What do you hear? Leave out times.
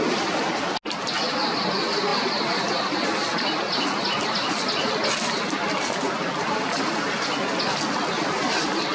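Outdoor ambience.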